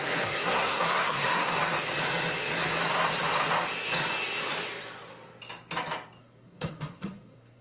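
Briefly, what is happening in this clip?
Electric hand mixer beating cream cheese with sesame dressing.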